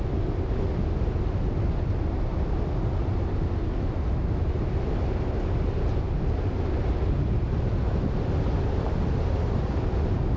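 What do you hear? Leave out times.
A car being driven at a steady pace: continuous low road and engine noise with wind on the microphone, unchanging throughout.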